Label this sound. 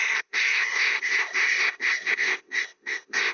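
duck call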